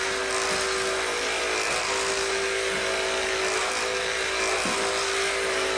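Electric hair clippers fitted with a number one guard, buzzing steadily as they cut hair down close to the scalp.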